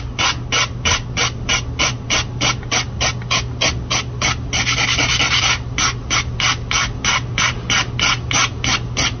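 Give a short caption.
A 240-grit strip on a metal nail file rasping against a cured rubber-base gel nail on a practice thumb.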